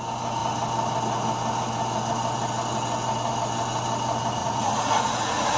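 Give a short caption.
Bandsaw running with a half-inch, 4-teeth-per-inch Timber Wolf blade.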